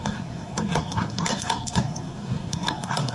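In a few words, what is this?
wire handling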